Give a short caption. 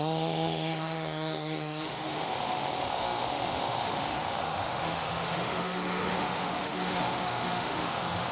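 Chainsaw engine running hard while cutting wood.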